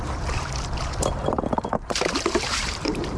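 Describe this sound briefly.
A large fish hooked on a hand line thrashing and splashing at the water's surface against a rocky bank.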